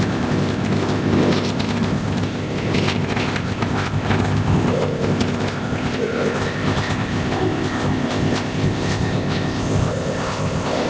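Chain-driven carrot conveyor loader running, a steady mechanical rattle with a low hum, with many small knocks of carrots tumbling along the belt into a refrigerated trailer.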